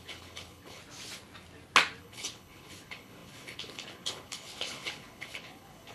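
Hands working a cable loose: faint, scattered ticks and rustles of the wire and its plastic, with one sharper click about one and a half seconds in.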